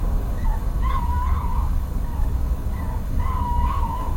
Recordings in the Garage, Malvern, Worcestershire, UK - Owls in the night
Last night at 01.34 owls are nearby and one flies into the birch tree about 8 metres from the recorder.
MixPre 6 II with 2 Sennheiser MKH 8020s